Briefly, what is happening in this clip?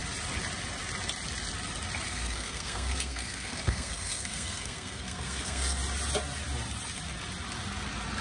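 Steady street noise with a low engine-like hum, under faint sizzling of skewers on a flat-top griddle.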